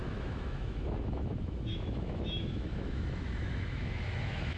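Steady wind buffeting on the microphone of a camera riding on a moving Honda scooter, with the scooter's running noise underneath.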